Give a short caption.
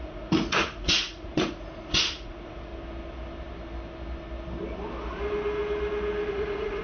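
A CNC router running an automatic tool change on an AMB FME-W spindle.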